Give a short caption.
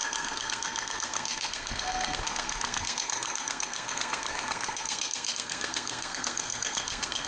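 Radial shockwave therapy handpiece firing a rapid, even train of sharp clicks as it pulses against the skin over the neck and upper back muscles.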